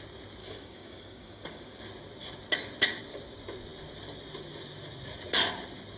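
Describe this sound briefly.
Household clatter of metal utensils being handled.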